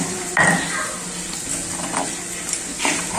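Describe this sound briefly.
Stone pestle knocking and scraping in a volcanic-stone molcajete as it mashes tomatoes for salsa.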